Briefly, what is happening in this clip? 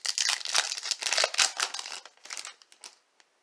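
A 2020 Topps Chrome Formula 1 card pack's wrapper crinkling and tearing as it is opened.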